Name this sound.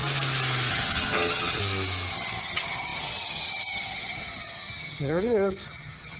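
orbital sander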